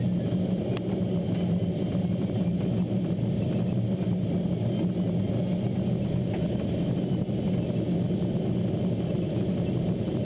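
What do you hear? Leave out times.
Steady, loud drone of a tow plane's engine and propeller ahead, mixed with the rush of air over the canopy, heard from inside a Schweizer 1-34 glider's cockpit during an aerotow climb.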